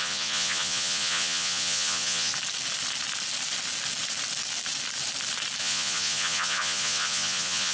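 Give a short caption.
Chicken thigh steak sizzling skin-side down in oil on a small thick iron griddle plate: a steady, dense sizzle with many fine crackles and spits.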